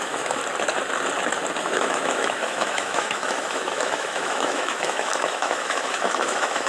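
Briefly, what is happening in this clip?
Light rain pattering on leaves and grass: a steady hiss dotted with many small, irregular ticks.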